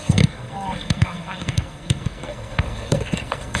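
Football being kicked and passed on an artificial-turf pitch: a string of sharp, unevenly spaced thuds, the loudest about three seconds in.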